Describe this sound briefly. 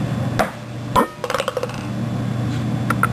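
A ping-pong ball bouncing and clacking off plastic cups: scattered sharp clicks.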